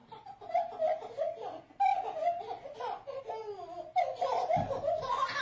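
A baby laughing in repeated short bursts.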